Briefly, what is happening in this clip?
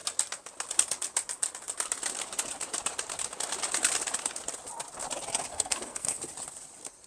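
A flock of domestic tumbler pigeons flapping their wings as they take off and land, a fast, dense clatter of wingbeats.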